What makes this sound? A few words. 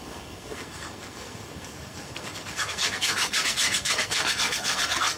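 paper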